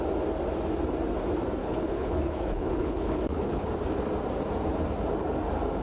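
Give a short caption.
Interurban electric tram running at steady speed, heard from inside the driver's cab: a constant rumble of wheels on rail.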